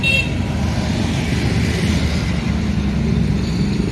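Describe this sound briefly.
Roadside traffic.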